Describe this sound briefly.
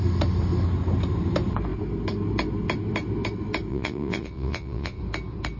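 Blacksmith's hand hammer striking hot steel from an old lawn mower blade on an anvil: a long run of quick, regular blows, each with a bright metallic ring from the anvil, over a steady low rumble.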